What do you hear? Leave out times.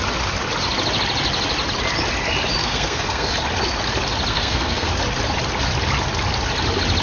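Steady rush of running water, even and unbroken.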